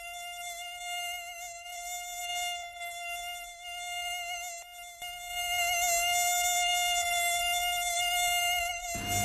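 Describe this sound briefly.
High, steady whine of a mosquito in flight, buzzing around a person.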